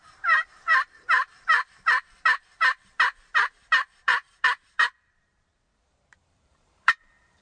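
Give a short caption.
Turkey friction pot call worked with a wooden striker, sounding a long, even series of about fourteen hen yelps.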